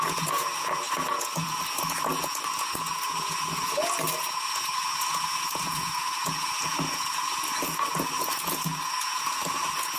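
Small irregular clicks and scratches of a screwdriver tip and fingers scraping and peeling decals off the plastic housing of a Tesla Mobile Connector, over a faint steady high-pitched whine.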